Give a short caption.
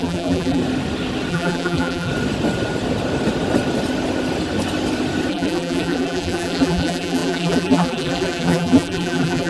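Narrow-gauge 2 ft 6 in train running, with a steady drone and the clatter of the wheels on the rails.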